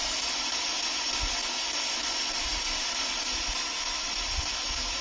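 Steady, fairly loud hiss of noise, strongest in the high treble, with a few faint low thumps now and then.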